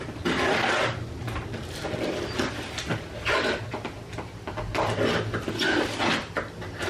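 Cardboard box being handled and opened by hand, with irregular scraping and rustling of the card and a few sharper rubs and snips as the flap is cut and pulled open.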